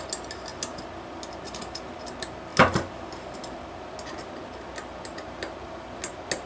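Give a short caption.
Light metal clicks and clinks from an aluminium model-airplane engine test stand being handled, its bearers and screws worked by hand.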